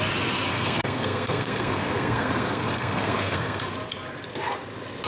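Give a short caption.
A pan of liver and chicken gizzard stew with carrots and potatoes simmering and sizzling, while a spoon stirs it, clicking and scraping against the pan many times.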